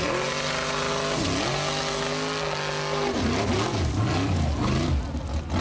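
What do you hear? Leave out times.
Formula Offroad buggy's engine revving hard under load as it climbs a steep dirt slope with its wheels spinning.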